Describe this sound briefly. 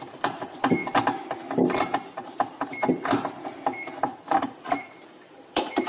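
Screwdriver working the water bottle screws inside a Samsung fridge freezer: irregular clicks and scrapes of metal on plastic.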